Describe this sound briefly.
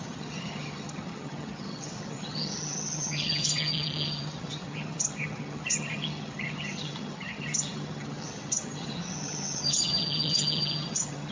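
Bird chirps and short buzzy trills over a steady low hum.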